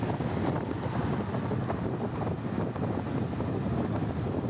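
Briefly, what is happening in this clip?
Steady rush of wind on the microphone of a moving motorbike, mixed with the running of passing road traffic.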